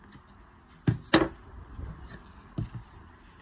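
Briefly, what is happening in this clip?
Tin snips cutting sheet lead, with sharp clicks from the snips' jaws and scattered knocks and rattles as the lead sheet is handled.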